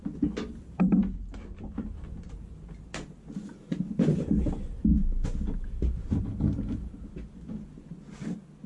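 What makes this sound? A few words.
circular saw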